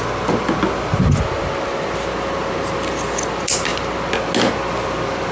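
Scissors snipping twice, about a second apart, cutting through the tag strap on a bundle of terry towels. Softer rustles and thumps of the towels being handled come before the snips.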